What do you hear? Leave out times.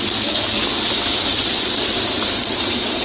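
Steady hiss of water across a rain-flooded field, with a few faint clicks.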